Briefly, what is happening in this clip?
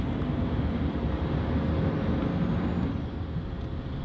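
A small log-towing tugboat's engine running steadily, its pitch shifting as the throttle changes.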